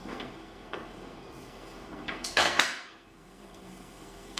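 Metal hand-tool work against a steel plate on a perforated steel welding table: a few light knocks, then a louder scraping clatter about two and a half seconds in, and a couple of clicks near the end.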